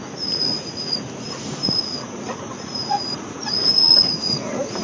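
Young Siberian husky whimpering in a string of thin, high-pitched whines, each under a second long, while dazed after a seizure.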